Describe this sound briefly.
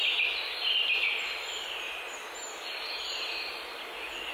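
Several songbirds singing and chirping over one another in a busy chorus of quick, high notes.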